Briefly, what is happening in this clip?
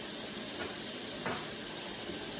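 Kitchen tap turned on and running steadily into the sink.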